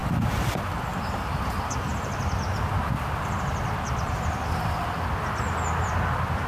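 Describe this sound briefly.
Small birds calling in scattered short, high chirps.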